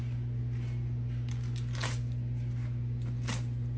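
Fresh turnip-green leaves rustling and crinkling as they are laid onto a metal tray, in a few short crackles, the loudest about two seconds in. A steady low hum runs underneath.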